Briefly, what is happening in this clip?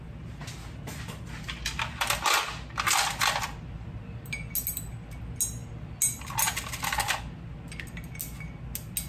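Ice cubes clinking and knocking as they are taken from a plastic ice box and dropped into a ceramic mug of milky drink, in scattered single clicks with three louder rattling clusters.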